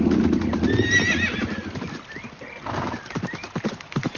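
Horse hooves clip-clopping in a steady run of beats, with a high, wavering whinny about a second in.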